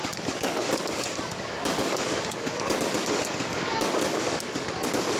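Aerial firework shells bursting overhead: a rapid, irregular series of sharp bangs and cracks, with crowd voices underneath.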